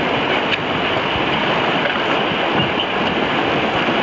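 Steady rushing of wind and water as a sailing yacht moves fast through choppy water, with wind buffeting the microphone.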